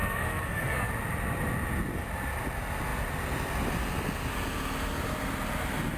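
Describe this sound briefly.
Lockheed C-5A Galaxy's four General Electric TF39 turbofans at climb power after a touch and go.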